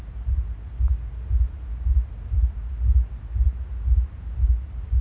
Pergola, Malvern, UK - Malvern, Worcestershire, UK
From an overnight recording using a very inexpensive contact microphone secured under the roof of my garden pergola. Directly above is a hen mallard incubating eggs. Very luckily the mic must be under her body registering the pulse. The planking is 10mm thick. Notice how quicly her heart changes pace. Strangely other sounds are picked up too. Possibly the wooden roof is acting as a diaphragm as well as a conductor. You may have to increase the volume to hear this recording well. I am hoping to record the eggs hatching later around 17th April.
England, United Kingdom, 1 April 2021